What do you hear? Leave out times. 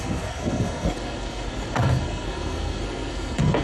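Workshop handling of engine parts.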